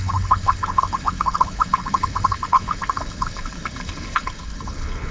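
Antifreeze gurgling and bubbling in the coolant reservoir of an electric boat motor's water-cooling loop, as the freshly started circulation pump draws the coolant in and fills the system. A rapid run of bubble blips thins out toward the end, and a low pump hum fades out about half a second in.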